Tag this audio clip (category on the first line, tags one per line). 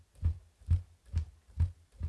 Sound effects > Objects / House appliances
rocking
periodic
field-recording